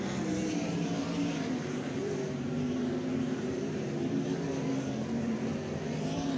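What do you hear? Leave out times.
A field of 410 winged sprint cars running laps on a dirt oval, several V8 engines overlapping and rising and falling in pitch as the cars go through the turns and down the straights.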